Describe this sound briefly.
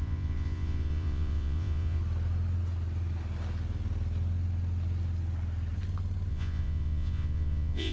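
Toyota LandCruiser 80 Series 4.5-litre straight-six engine running steadily at low revs as the vehicle crawls slowly over a rough, rutted dirt track.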